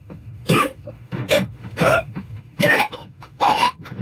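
A man coughing and gagging as if choking: about five loud, hacking coughs, a little under a second apart.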